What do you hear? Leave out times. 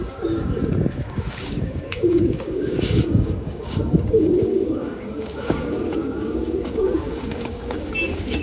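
A flock of domestic pigeons cooing continuously, many birds overlapping, with occasional wing flaps and sharp knocks.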